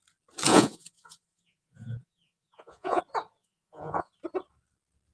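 Free-range village chickens clucking, with one short, loud, harsh burst about half a second in, followed by several soft clucks in two groups.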